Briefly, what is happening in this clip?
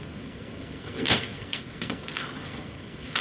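Hands kneading, folding and stretching a thick, glittery gray slime: irregular sticky pops and crackles as it is squeezed and pulled apart, with short quiet pauses between handlings.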